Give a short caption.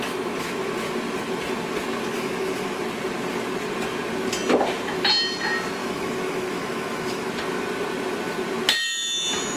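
Sledgehammer blows striking hot steel on an anvil while forging a claw hammer head, each blow a sharp metallic clang that rings briefly.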